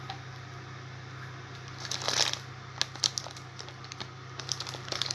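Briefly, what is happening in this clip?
Plastic biscuit-packet wrapper crinkling in about five irregular bursts as the packet is handled and lifted.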